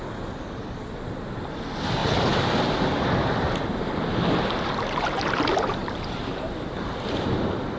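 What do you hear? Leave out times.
Sea waves breaking and washing up on a sandy shore, rising and falling in slow surges.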